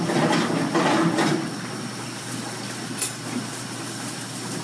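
Pot of carrots boiling on the stove with a steady hiss. A utensil clatters and scrapes in the pot during the first second and a half, and there is a single click about three seconds in.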